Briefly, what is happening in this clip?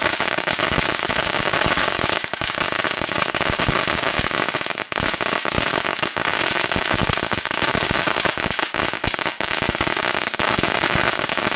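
A long string of firecrackers going off in a continuous, rapid stream of pops.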